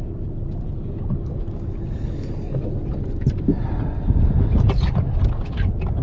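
Wind buffeting the microphone over a steady low rumble on a small boat on open water, with a few light clicks and knocks in the second half.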